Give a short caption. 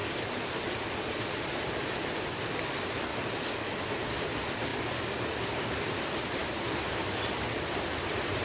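Steady hiss of background noise, with a couple of faint clicks later on.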